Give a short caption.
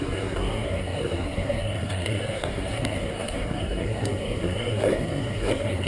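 Steady rush of air inside the cockpit of an SZD-51-1 Junior glider in flight, with a thin high tone that wavers slowly in pitch and a few faint clicks and knocks.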